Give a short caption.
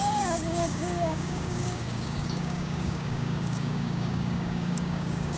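Pea gravel crunching and trickling as a toddler digs her hands into it.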